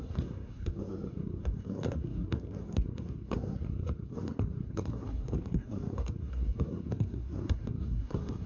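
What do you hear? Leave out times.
Black cat purring steadily right at the microphone, with frequent irregular soft clicks and knocks from its paws as it kneads.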